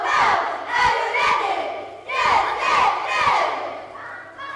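A cheerleading squad shouting together in a gymnasium: a run of short, loud group shouts in quick succession, easing off near the end.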